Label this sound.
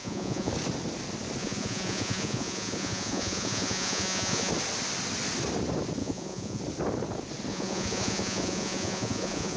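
wind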